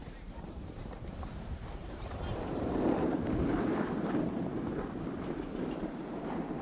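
Snowboard sliding and scraping over snow with wind buffeting the microphone, a rushing noise that builds to its loudest about two and a half seconds in and then eases a little.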